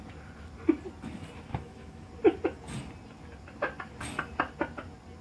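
Pit bull puppy giving a few short, squeaky whines and grunts, mixed with scattered sharp clicks and taps that bunch up in the second half.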